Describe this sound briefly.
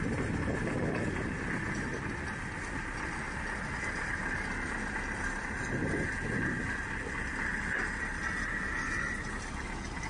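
Belarus farm tractor's diesel engine running as it drives down the trailer ramps and across gravel.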